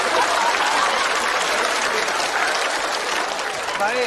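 Studio audience applauding steadily, easing off slightly near the end.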